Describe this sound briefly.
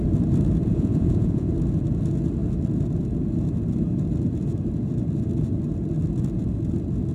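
Cabin noise of a Boeing 737 climbing after takeoff: a steady low rumble of the engines and airflow that slowly gets quieter.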